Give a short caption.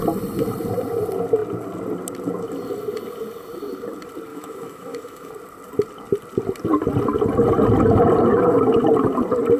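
Underwater sound picked up through a camera housing.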